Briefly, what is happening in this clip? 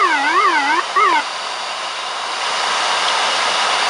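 Steady cockpit noise of an ATR-72-600 in flight on approach.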